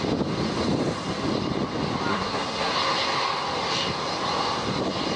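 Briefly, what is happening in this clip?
Twin-jet airliner's engines.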